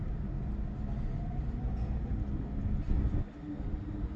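MTR M-Train metro car running, heard from inside the carriage: a steady low rumble of wheels and running gear with a faint hum. There is a brief louder bump about three seconds in.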